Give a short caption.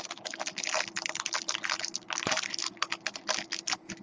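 Clear plastic trading-card sleeve and rigid top loader being handled as a card is slid into them: a dense, irregular run of small crackles and clicks.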